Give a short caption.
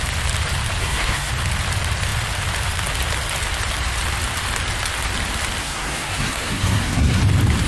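Steady heavy rain falling.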